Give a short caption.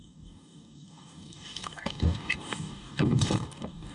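Water sloshing and splashing as a landing net holding a channel catfish is dipped into the water to release the fish.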